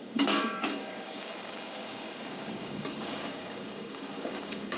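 Clank and brief ring of a stainless-steel lid coming off a kadai about half a second in, then a faint steady sizzle of chickpeas simmering in masala gravy, with light scraping of a wooden spatula stirring them.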